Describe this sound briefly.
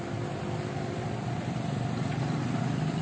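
Motorcycle running at low speed while being ridden.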